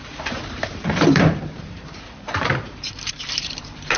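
Pieces of broken glass clinking as they are picked up off the kitchen floor and dropped into a plastic washing-up bowl: a few separate clinks and rattles, the loudest near the end.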